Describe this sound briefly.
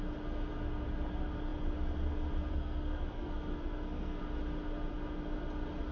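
ČKD Tatra T6A5 tram running along its track, heard from the driver's cab: a steady low rumble of wheels and running gear.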